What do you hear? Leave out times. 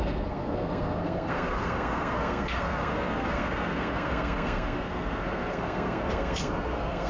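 Inside a moving Hungerburgbahn funicular cabin: a steady rumble of the car running on its track, with a few brief sharp high sounds over it.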